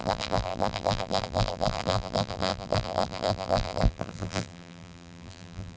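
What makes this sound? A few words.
scratch-off ticket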